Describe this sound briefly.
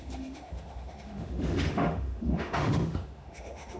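Faber-Castell Connector felt-tip pen rubbing and scratching on paper while shading in short strokes.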